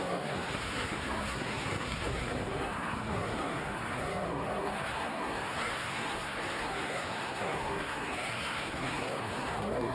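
Freefall wind rushing steadily over the camera's microphone during a tandem skydive.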